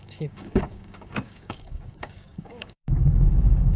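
A string of sharp clicks and knocks as a Ford Ka's door handle is worked and the door opened. After a sudden cut about three seconds in, a loud steady low rumble of the small car driving, heard from inside the cabin, takes over.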